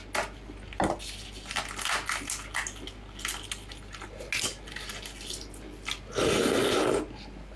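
Gloved fingers peeling the shells of spicy braised half-hatched eggs: a run of small crackling clicks and wet squishing. About six and a half seconds in there is a louder wet rush of noise lasting under a second.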